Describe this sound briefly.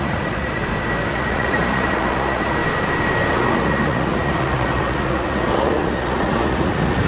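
Airbus A330-300 twin-jet airliner at takeoff thrust, accelerating down the runway and climbing out.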